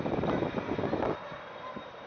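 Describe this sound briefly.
High-speed catamaran's engines running as it heads out across the harbour, mixed with rough, gusty noise on the microphone.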